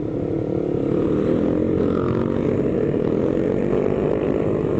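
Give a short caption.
Motorcycle engine running while riding, with road and wind noise.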